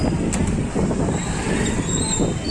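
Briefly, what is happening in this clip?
Outdoor street noise: a steady low rumble with scattered light knocks and clatter.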